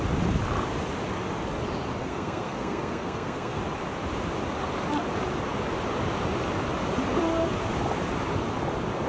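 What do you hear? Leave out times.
Steady rush of ocean surf breaking on the beach, with a few faint, short low calls from elephant seals in the colony scattered through it.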